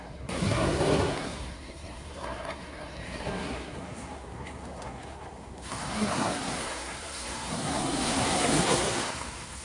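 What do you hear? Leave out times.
Small waves washing up onto a sandy beach, with the wash swelling and fading in several surges, and some wind on the microphone.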